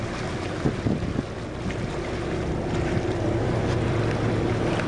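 Boat under way: a steady engine hum beneath the rush of the wake churning behind the stern, with wind buffeting the microphone.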